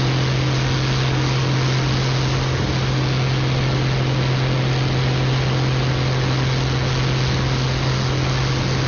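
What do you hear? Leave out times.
Steady, even hum of a camera drone's propellers hovering and flying, holding one low pitch throughout with no change in speed.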